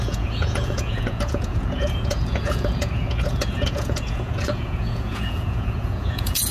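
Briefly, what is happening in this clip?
Hand-operated fluid transfer pump squeaking and clicking with each stroke as gear oil is pushed through a hose into a manual transmission's fill hole, over a steady low hum.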